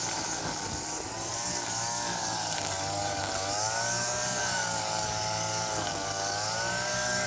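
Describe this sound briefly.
Backpack two-stroke petrol brush cutter running while it cuts grass, its engine pitch rising and falling over and over as the head sweeps through the grass.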